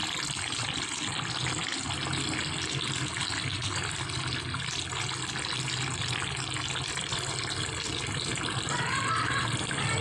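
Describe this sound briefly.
Chicken afritada simmering in a pan of tomato sauce: a steady bubbling hiss.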